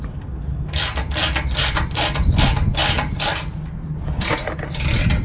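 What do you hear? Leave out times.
Socket ratchet wrench clicking in quick, even strokes as it tightens a bolt at the exhaust pipe's V-band clamp joint.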